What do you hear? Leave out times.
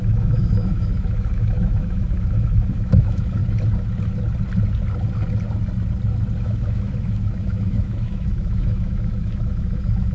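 Wind buffeting an action camera's built-in microphone: a steady low rumble.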